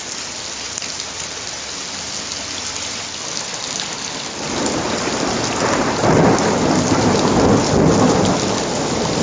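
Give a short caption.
Steady rainfall hissing.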